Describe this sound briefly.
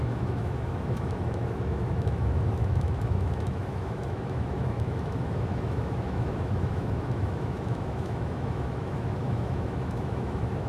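A motor vehicle running: a steady low engine hum over road noise.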